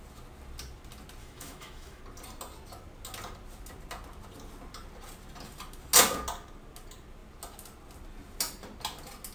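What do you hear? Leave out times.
Microwave oven door latch spring and its plastic hook mechanism being worked loose by hand.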